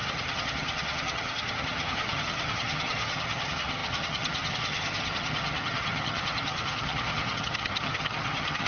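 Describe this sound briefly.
Tractor engine running steadily while driving a round baler through straw, getting louder as the rig comes closer.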